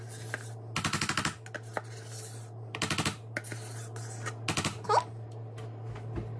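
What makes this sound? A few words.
seasoning shaker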